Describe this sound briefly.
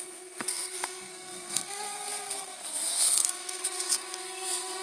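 DJI Spark quadcopter's propellers buzzing in flight.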